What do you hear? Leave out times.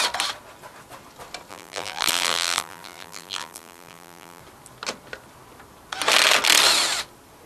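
Socket wrench working the wheel nuts of a Vespa's wheel: three short bursts of ratcheting clicks and metal-on-metal tool noise.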